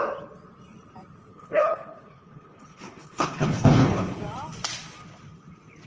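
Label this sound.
dog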